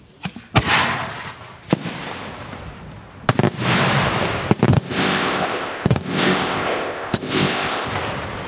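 Italian multi-break daylight salute shells bursting overhead: about ten sharp, loud bangs, several in close pairs, each trailing off in a long echo.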